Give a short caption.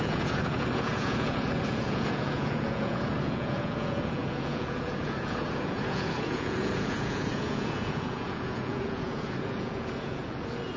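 Steady outdoor road traffic that swells and fades.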